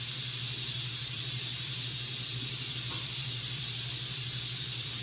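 Instant Pot electric pressure cooker venting steam through its release valve: a steady hiss as the pressure comes down, the float valve not yet dropped, so the lid stays locked. A low steady hum runs underneath.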